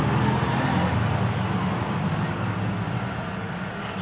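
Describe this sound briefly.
Road traffic.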